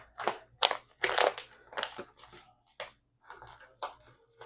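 Plastic pouch of Ben's Original Ready Rice crinkling as it is handled and squeezed while rice is spooned out of it, a run of short irregular crackles.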